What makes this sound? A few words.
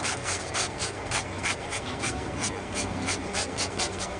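pencil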